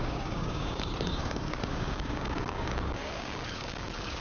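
Wind blasting and crackling on a helmet-mounted Maono AU-400 microphone on a moving motorcycle, over low road and engine noise. About three seconds in, the sound drops suddenly to a steadier, quieter rush.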